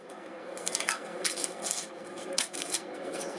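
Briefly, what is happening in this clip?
Masking tape being peeled off stainless-steel rods and a wooden board and crumpled by hand: a run of irregular crackles and sharp clicks over a steady background hum.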